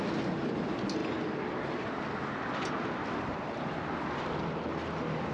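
Steady rushing wind noise across the microphone, with two faint clicks.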